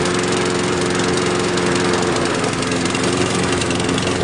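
Gasoline walk-behind lawn mower engine running steadily while the mower is pushed across grass.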